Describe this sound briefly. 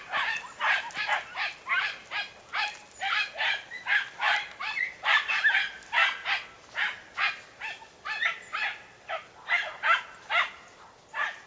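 A pack of Andalusian podencos giving tongue, yelping and barking non-stop as they chase a rabbit on its scent through the brush.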